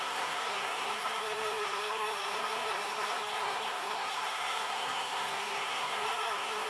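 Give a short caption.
A CNC router's spindle running at high speed with a steady high whine as its bit cuts MDF, under the steady rush of a vacuum drawing the dust off through a dust shoe.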